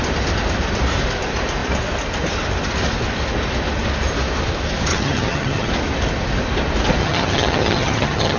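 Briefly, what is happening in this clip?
Norfolk Southern coal train's hopper cars rolling past: a steady rumble with a continuous run of wheel clicks and clacks over the rail joints.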